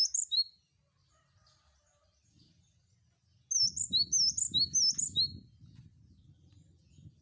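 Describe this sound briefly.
Male cinereous tit (gelatik batu) singing.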